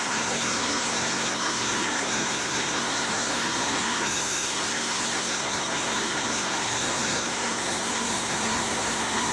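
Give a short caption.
Sawmill saw line and roller conveyors running, with boards being ripped into strips. The noise is loud and even, with no breaks.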